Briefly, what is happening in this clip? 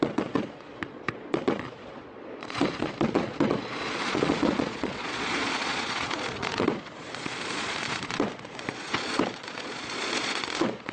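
Fireworks display.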